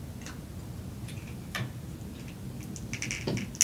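Snow crab shell being cracked and picked apart by hand: scattered sharp clicks and snaps, sparse at first, then busier and louder near the end.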